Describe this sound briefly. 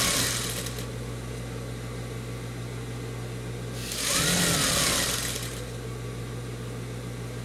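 Sewing machine running steadily as it stitches denim and cotton fabric strips, its motor giving a constant hum.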